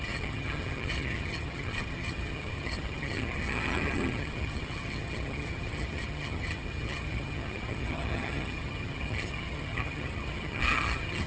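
Steady low rush of wind and water against a small boat's hull at sea, fairly quiet.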